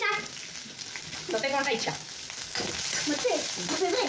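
Chopped onion and peanuts sizzling in hot oil in an iron kadai, stirred with a steel ladle. In the second half there are several sharp clicks and scrapes as the ladle knocks and drags across the pan.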